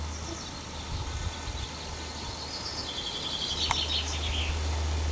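Strong wind rumbling on the microphone. A small bird chirps in high short notes through the first part, and there is a sharp click about three and a half seconds in.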